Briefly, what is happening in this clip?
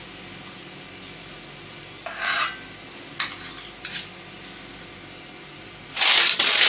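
A few faint clicks and knocks.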